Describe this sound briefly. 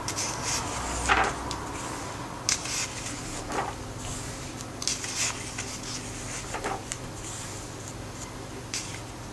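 Comic book pages being turned by hand, one after another: paper rustling and flapping.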